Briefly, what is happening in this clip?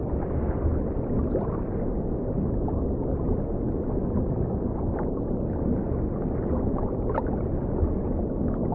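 Underwater ambience: a steady low rumble of moving water, with scattered faint clicks and crackles.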